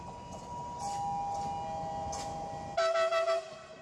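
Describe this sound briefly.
PKP Intercity ED160 (Stadler FLIRT) electric multiple unit arriving at a platform, its running noise building.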